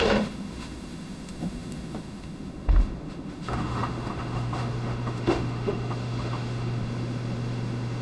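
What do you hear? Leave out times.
Rubbing and scraping noises.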